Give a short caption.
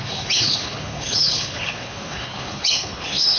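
Swamphen chicks peeping.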